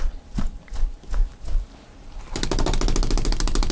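A large paint brush being worked in a bucket of odorless paint thinner, with faint scattered clicks and swishes. About two and a half seconds in, it is beaten against the brush stand to knock the thinner out, giving a fast, even rattle of about ten knocks a second.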